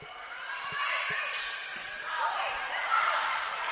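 Volleyball rally in a gymnasium: a few sharp hits of the ball against hands and arms, with players and spectators calling out faintly in the hall.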